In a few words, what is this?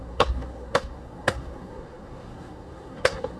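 axe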